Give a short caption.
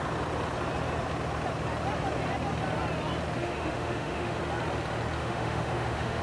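Vintage farm tractors, Farmalls among them, running slowly in a line with a steady low engine hum, over the chatter of a crowd.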